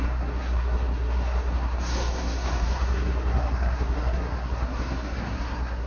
walking along popular promenade in Poznan during early hours. only a handful of people walk by, garbage man do their job, almost all shops are closed, pretty quiet and not much activity (roland r-07)
województwo wielkopolskie, Polska, 6 October 2020